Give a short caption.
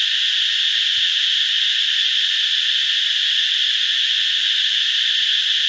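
Steady insect chorus: a loud, dense, high-pitched drone that doesn't pulse or change.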